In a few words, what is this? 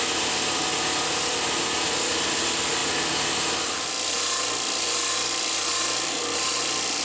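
power tools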